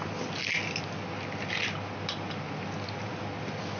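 A spatula folding thick peanut butter cookie dough in a stainless-steel mixing bowl: a few short squelching scrapes, the loudest less than a second in and another near the middle, with light ticks of the spatula on the bowl.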